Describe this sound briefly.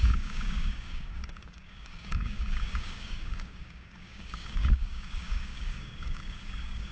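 Wind buffeting an action camera's microphone over the rumble and rattle of a mountain bike descending a fast dirt trail, with a few sharp knocks from bumps.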